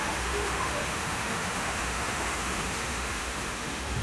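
Water from a tiered fountain pouring off the rim of its bowl in many streams and splashing into the basin below: a steady rushing splash.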